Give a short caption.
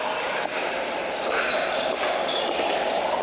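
Pickleball paddles hitting a plastic ball in a rally.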